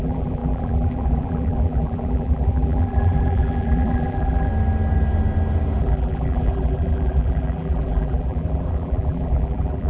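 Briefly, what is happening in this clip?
Mercedes-Benz Travego 15 SHD coach heard from inside the passenger cabin while driving: a steady low drone of engine and road, with faint whining tones above it that drift slowly lower.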